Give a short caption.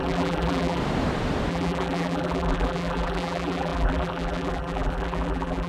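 Sea surf breaking over rocks and washing onto the shore, with wind buffeting the microphone.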